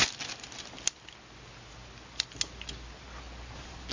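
Plastic zip-top bag crinkling briefly at the start, then a few isolated small sharp clicks spread over the next few seconds as bagged diecast toy cars are handled.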